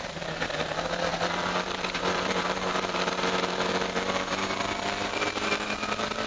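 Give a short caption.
Historic Austin Mini Cooper race car's A-series four-cylinder engine, heard from inside the cabin under racing load.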